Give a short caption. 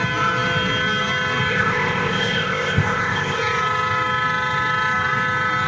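Many motorcycle horns sounding together in a steady, unbroken chorus of held tones, some of them wavering up and down in pitch, over the running engines of a crowd of motorcycles.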